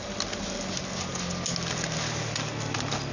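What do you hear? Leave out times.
Bonsai scissors pruning a Satsuki azalea: a handful of sharp, irregular snips as the fine twigs are cut, over a low steady hum.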